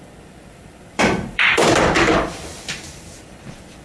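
A pool shot: a cue tip strikes the cue ball about a second in, then a quick run of billiard balls clicking together and knocking off the cushions over about a second, ending with a last faint click.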